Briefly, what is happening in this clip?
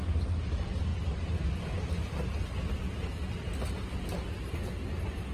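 Vintage steel passenger coaches rolling past on the rails: a steady rumble of wheels with a few faint clicks over the rail joints, slowly fading as the train draws away.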